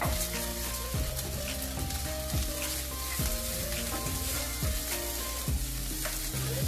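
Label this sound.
frying beef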